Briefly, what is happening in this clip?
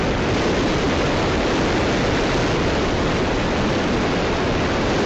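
Loud, steady wind rush buffeting the microphone of a camera on a moving car.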